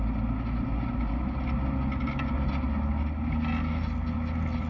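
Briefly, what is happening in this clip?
Off-road side-by-side's engine running steadily while it drives along a rough trail, with scattered knocks and rattles from the bumpy ground.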